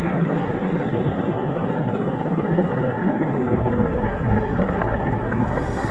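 Steady low drone of an engine, with a hum of several low tones under an even rushing noise.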